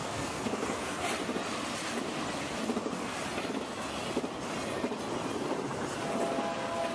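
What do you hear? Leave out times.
BNSF intermodal freight train rolling past with double-stack container cars and trailer flatcars: steady wheel-on-rail noise with occasional clicks.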